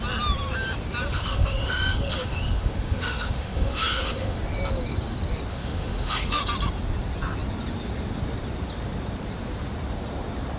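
Greylag geese honking as a flock flies over: a run of short calls through the first seven seconds or so, then thinning out. A faster, higher rattling sound comes twice in the second half, over a steady low rumble of wind.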